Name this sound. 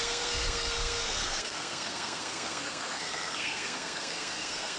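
background noise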